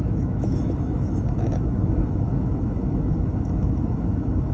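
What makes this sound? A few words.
rumble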